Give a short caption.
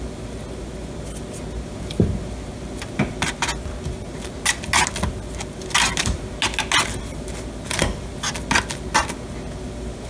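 Disposable aluminium foil pan crinkling and clicking in short irregular crackles as hands press and shape soft bread dough inside it, with the soft rub of hands on floured dough.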